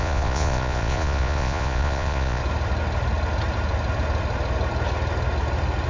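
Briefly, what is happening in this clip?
A vehicle engine idling steadily, a low rumble with a constant hum.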